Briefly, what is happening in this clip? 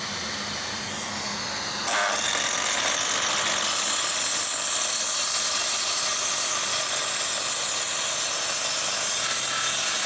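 Mitre saw cutting through a stack of pine boards.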